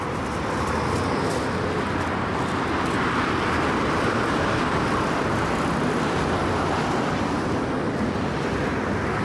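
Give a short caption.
City street traffic.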